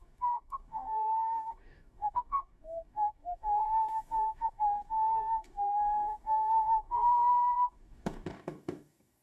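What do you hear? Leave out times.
A person whistling a slow, wandering tune, one clear note at a time with some notes held longer.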